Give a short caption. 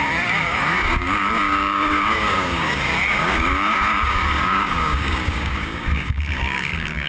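Motocross bike engine revving hard, its pitch rising and falling over and over as the rider works the throttle and shifts, with wind buffeting the bike-mounted camera's microphone.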